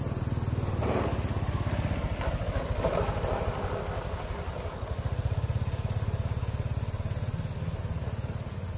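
A low, steady engine hum like a motor idling, under a steady high hiss. Two brief louder sounds come about a half and two and a half seconds in.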